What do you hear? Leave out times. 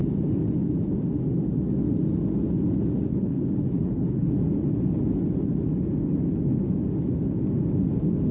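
Cabin noise of a Boeing 737 airliner in flight, heard from a window seat: a steady, even low rumble of engines and airflow that does not change.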